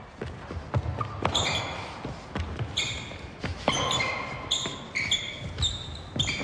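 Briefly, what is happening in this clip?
A basketball bouncing on a hardwood gym floor, with repeated short, high sneaker squeaks as players run and pivot on the court.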